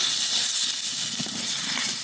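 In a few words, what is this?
sizzling pan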